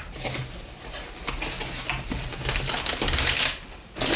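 Cardboard shipping box being opened by hand: a string of sharp clicks and scrapes as the flaps and tape are pulled apart, then a louder rustle of cardboard about four seconds in as an item is lifted out.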